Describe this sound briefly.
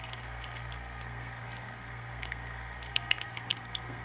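Clear acrylic case panels clicking and tapping as they are handled and hooked together, a few sharp clicks scattered through, over a steady low hum.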